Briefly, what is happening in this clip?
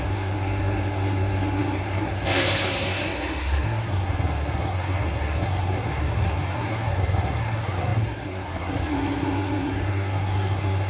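Kanto Railway KiHa 5000 series diesel railcar's engine idling.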